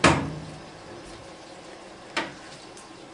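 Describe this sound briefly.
Harvest Right freeze dryer's oil-free vacuum pump running loud and steady with a low hum and a hiss, during its post-cycle venting run.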